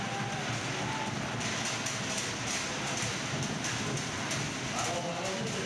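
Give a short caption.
Fast, steady drumming for a fire-knife dance, over a noisy crowd.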